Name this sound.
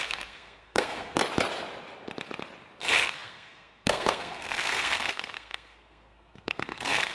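firework cake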